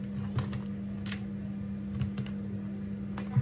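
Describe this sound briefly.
Sushi rolling mat clicking and tapping against the counter in irregular light clicks as a sushi roll is pressed and rolled tight in it, over a steady low hum.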